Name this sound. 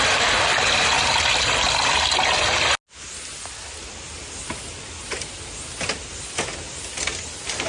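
water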